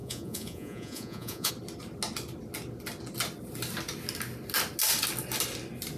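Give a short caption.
Plastic lash cases and a clear plastic storage bin being handled and set down: scattered clicks and knocks, with a few louder knocks.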